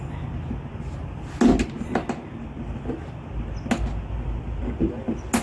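Sharp clicks of a tool prying at a window weatherstrip's retaining clip: a loud click about a second in, a few lighter ones just after, and single clicks later on.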